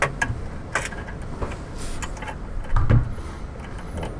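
Metal-on-metal clicks and knocks from parts being handled and fitted on a lathe apron: a few separate taps, with a heavier knock about three seconds in.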